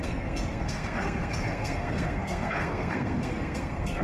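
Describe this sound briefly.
Container flat wagons of a TasRail freight train rolling past close by: a steady loud rumble of steel wheels on rail with irregular clacks and knocks.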